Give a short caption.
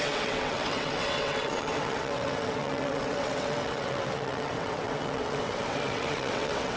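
Steady factory-floor machinery noise.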